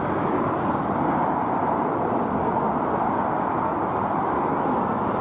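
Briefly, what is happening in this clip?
Airbus A380 on final approach passing low overhead: a steady jet roar.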